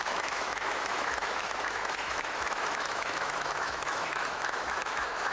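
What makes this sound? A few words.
crowd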